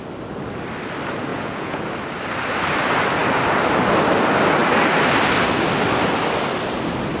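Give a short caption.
Small sea waves breaking and washing up a sandy beach.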